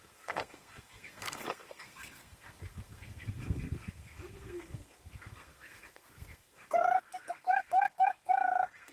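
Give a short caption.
Waterfowl calling.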